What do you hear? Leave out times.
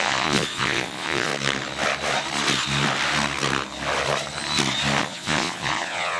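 Align T-Rex 700X electric RC helicopter in flight: its rotors and motor run loud and steady, the sound surging and dipping as it manoeuvres.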